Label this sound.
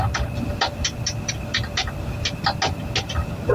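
hand tool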